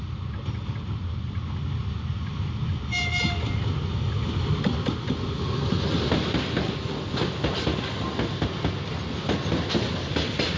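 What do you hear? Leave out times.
2TE10M diesel locomotive hauling a freight train past.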